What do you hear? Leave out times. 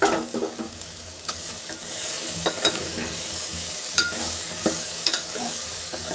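Chopped vegetables and tomato frying with a steady sizzle in an open pressure cooker.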